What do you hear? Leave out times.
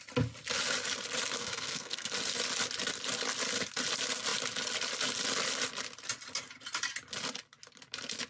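Plastic noodle packaging crinkling and tearing in sharp, irregular rustles as a bag of Nongshim buckwheat soba dry noodles is handled and opened.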